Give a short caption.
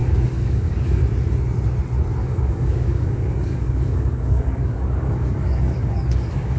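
Wind buffeting the microphone: a steady low rumble that rises and falls slightly.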